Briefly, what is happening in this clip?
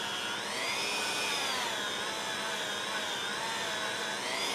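Handheld rotary tool spinning a small brass wire brush against an aluminum piston, scrubbing carbon out of the ring grooves. Its high motor whine falls in pitch and comes back up again and again as the brush is pressed to the work, over a steady scrubbing hiss.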